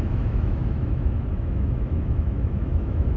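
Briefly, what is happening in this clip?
Steady low rumble of road and tyre noise from a car cruising at highway speed, heard from inside the car.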